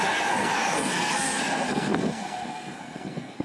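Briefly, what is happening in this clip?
CrossCountry Voyager diesel multiple unit passing at high speed.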